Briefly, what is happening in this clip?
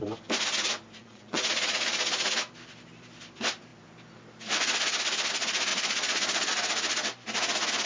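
Air-powered sander fitted with a metal shrinking disc, run in repeated bursts against the steel door skin to heat and shrink its high spots.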